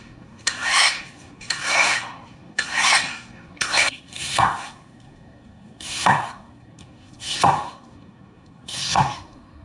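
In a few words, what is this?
cleaver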